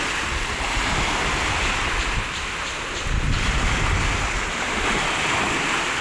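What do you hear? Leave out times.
Small waves breaking and washing over a shallow, rocky shore in a steady rush.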